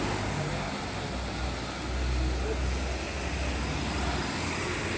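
Intercity coach driving past on a wet road: a low engine drone over the hiss of tyres on water, the drone fading about four and a half seconds in.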